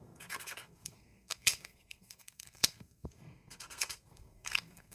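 Stampin' Blends alcohol marker tip scratching across cardstock in short swatching strokes, with a few sharp clicks between the strokes.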